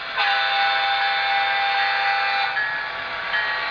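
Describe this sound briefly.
Model train locomotive's sound system blowing its multi-note diesel horn in a string of long blasts with short breaks between them, over a steady running rumble.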